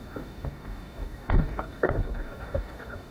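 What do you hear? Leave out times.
Scattered, irregular knocks and clicks.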